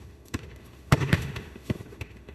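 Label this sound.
basketball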